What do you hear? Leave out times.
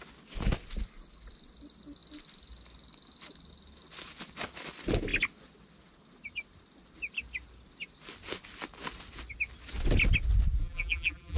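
Young meat chicks peeping in short, high chirps, with a few sharp knocks and clatters in between.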